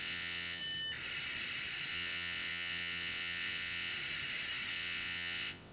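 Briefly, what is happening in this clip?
Palm Pilot modem dial-up handshake with a desktop modem.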